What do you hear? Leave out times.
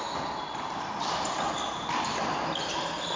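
Sneakers squeaking on an indoor court floor as one-wall handball players cut and shuffle.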